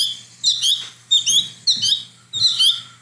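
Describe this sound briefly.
Juvenile American goldfinches giving their 'chickpea' call.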